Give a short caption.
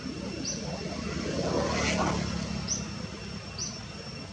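Outdoor forest ambience: a steady high insect drone.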